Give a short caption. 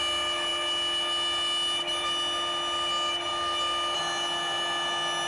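CNC router spindle running at speed with a steady whine of several tones over the hiss of the cut, as a two-flute up-spiral bit routes parts out of a plywood sheet.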